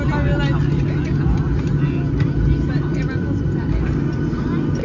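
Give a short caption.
Cabin noise of a jet airliner rolling along the runway after landing.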